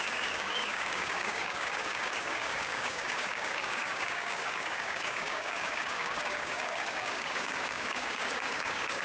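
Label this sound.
crowd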